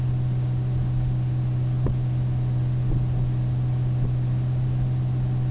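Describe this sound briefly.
Mercury 50 hp four-stroke CommandThrust outboard running at a steady speed, a constant-pitch hum that does not change, over a steady rush of wind and water noise from the boat moving underway.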